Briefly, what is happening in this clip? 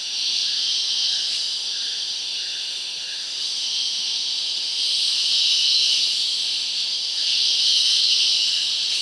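Tropical forest insect chorus.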